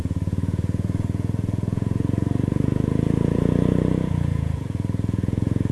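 Motorcycle engine running at low speed on a rough dirt track with an even, pulsing beat. The engine note swells a little, then drops off sharply about four seconds in.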